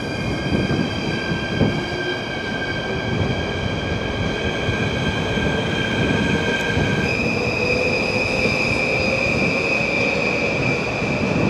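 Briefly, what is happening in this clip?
NS electric multiple-unit passenger train moving off along the platform, its wheels squealing in high steady tones and its motors giving a faint whine that slowly rises in pitch as it gathers speed.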